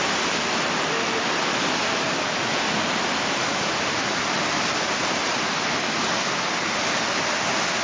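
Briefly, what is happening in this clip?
Fast, silt-laden river rushing below a footbridge: a steady, loud, unbroken wash of water noise.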